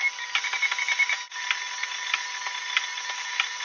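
Dual-extruder MakerBot Replicator 3D printer at work: its stepper motors whine in short, quick high chirps with rapid ticks as the print head moves, over a steady tone. The sound drops out briefly about one and a half seconds in.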